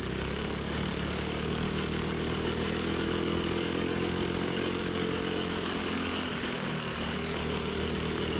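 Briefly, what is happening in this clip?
Honda Monkey minibike's small single-cylinder four-stroke engine running under way, its valves freshly adjusted.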